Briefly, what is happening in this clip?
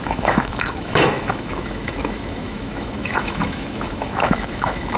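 Close-miked chewing of dry gamtae seaweed, with irregular sharp crackles from the crisp sheets as they are chewed and handled.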